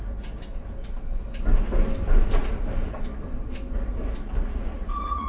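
Vario LF2+ low-floor tram running, heard from the driver's cab: a steady low rumble of wheels on rail with scattered sharp clicks, and a louder rolling noise about one and a half seconds in. Near the end a few whining tones step down in pitch.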